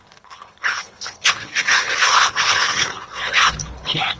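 Aluminium foil crinkling and crackling as it is folded and pressed into a packet around a fish, its edges scraping on the countertop. The crackling starts about a second in and thins out near the end.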